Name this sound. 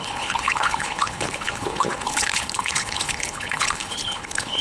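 bird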